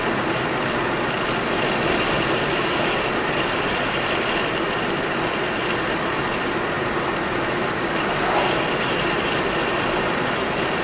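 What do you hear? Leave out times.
Steady road and engine noise of a car driving along a highway, heard inside the cabin as an even rumble with a steady hum.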